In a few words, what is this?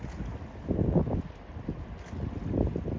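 wind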